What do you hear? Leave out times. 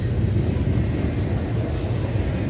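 Train rolling past, its wheels making a steady low rumble on the rails.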